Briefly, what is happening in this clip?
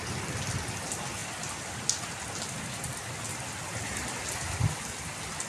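Heavy rain falling steadily on a wet concrete courtyard and into puddles, with a few sharper drop ticks here and there.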